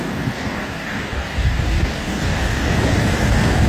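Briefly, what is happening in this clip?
Small surf breaking and washing up a sandy beach, with wind buffeting the microphone.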